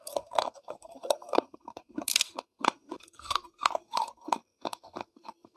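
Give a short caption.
Close-miked crunching and chewing of pieces of unglazed terracotta clay pot, with many sharp, irregular crunches as the brittle clay is bitten and ground between the teeth.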